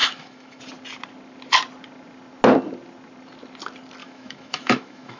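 Four sharp clicks with a few lighter ticks between them, as the CRKT SIWI fixed-blade knife is worked free of its tight, non-adjustable sheath and handled.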